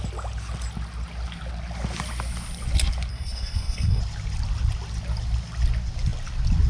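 Shallow trout stream flowing, with a low rumble underneath and a spinning reel being wound in. One sharp click comes about two and a half seconds in.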